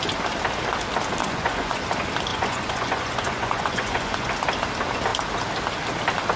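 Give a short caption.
Steady rain falling, with many separate drops ticking on nearby surfaces.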